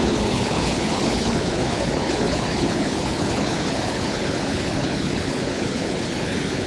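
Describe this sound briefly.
Steady rushing noise of rain and traffic on a wet city street, with a faint low engine hum underneath.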